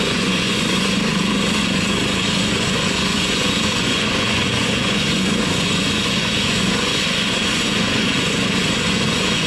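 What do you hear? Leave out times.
Air ambulance helicopter running on the ground: steady turbine whine and rotor noise, unchanging and loud throughout.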